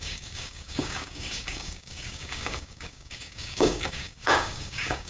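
A utensil stirring and scraping flour into a wet batter in a stainless steel bowl, with two sharp clinks against the bowl about half a second apart, two-thirds of the way through.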